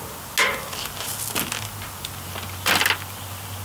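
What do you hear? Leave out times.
A few sharp clicks.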